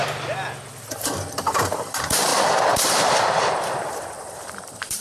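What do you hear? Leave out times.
Shotgun shots at clay targets.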